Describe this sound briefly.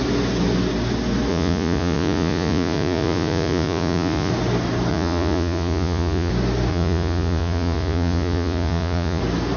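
A 2016 Mack MP8 13-litre inline-six diesel engine, removed from its truck, running steadily during a test run.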